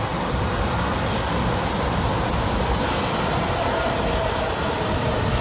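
Keihin-Tohoku Line E233-series electric train running into the station, a steady rumble with a faint whine about four seconds in.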